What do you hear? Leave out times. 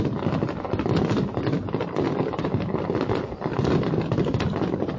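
Fireworks going off in a continuous barrage: a dense, rapid, irregular crackle of many small bursts.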